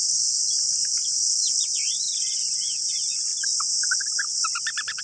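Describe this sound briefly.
Steady high-pitched insect drone (cicadas or crickets) throughout.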